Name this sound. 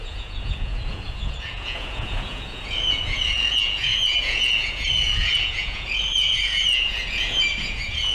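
birds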